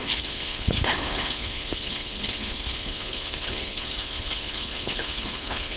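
Vegetables and chili sauce sizzling steadily in hot oil in a steel kadhai, being sautéed. A few faint clicks sound over the sizzle.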